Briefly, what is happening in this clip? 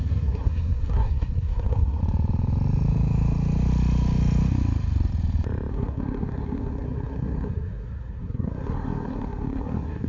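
Single-cylinder four-stroke dual-sport motorcycle engine running under way, its revs rising and falling repeatedly as it rides over rough ground.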